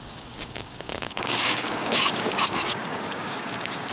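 Dry leaf litter and twigs crackling and rustling, starting about a second in and loudest through the middle, with a sharp click near the end.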